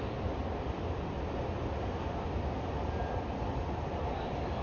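Xiamen Metro Line 3 train running between stations, heard from inside the passenger car: a steady, deep rumble of wheels and traction with an even hiss of running noise over it.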